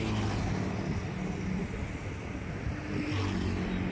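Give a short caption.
Road traffic close by: motorbike and truck engines passing one after another with tyre noise, each swelling and fading, several times.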